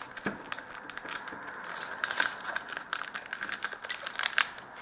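The wrapper of a hockey card pack being torn open and crinkled by hand, giving an irregular run of sharp crackles and rustles, a few louder ones a little past two seconds and near four and a half seconds.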